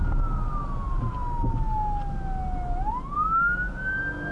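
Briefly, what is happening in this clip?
Car road and engine noise heard from inside the cabin.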